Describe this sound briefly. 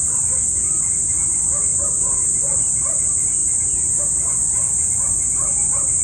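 A steady, high-pitched drone of insects, like a cricket chorus.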